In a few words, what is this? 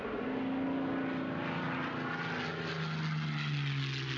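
aircraft engine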